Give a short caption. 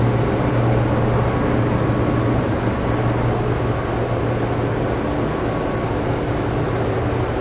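Steady loud hum of spray-shop machinery, a low motor drone under an even rush of air, with no change in pace.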